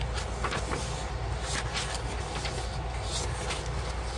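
Pages of a handmade paper journal being turned by hand: soft paper rustles and a few light ticks, the sharpest about a second in, over a faint steady low hum.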